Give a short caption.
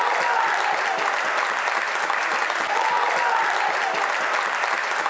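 Spectators clapping and cheering a goal, a steady patter of many hands with a few shouting voices.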